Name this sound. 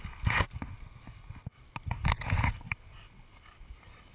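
garden hose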